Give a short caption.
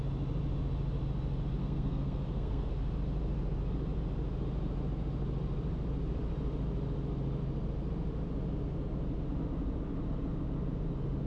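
Helicopter engine and rotor running steadily, a loud unbroken drone with a constant low hum.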